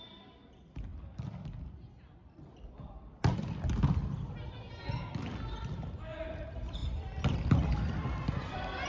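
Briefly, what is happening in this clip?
Volleyball rally: players calling out to each other, with sharp smacks of the ball being hit.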